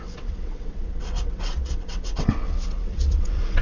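Felt-tip marker drawing on a sheet of paper in several short scratchy strokes, over a steady low hum.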